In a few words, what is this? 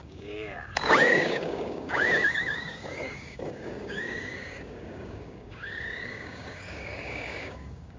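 RC truck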